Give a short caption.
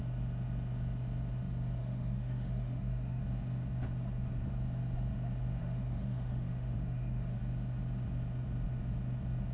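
Heavy construction machinery engines running in a steady drone, the tone shifting a few times as the load changes.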